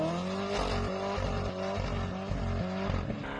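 A sports car's engine revving hard and unevenly through a tyre-smoking burnout, its pitch dipping and climbing again and again. Near the end it gives way to a steadier engine note that rises as a car accelerates.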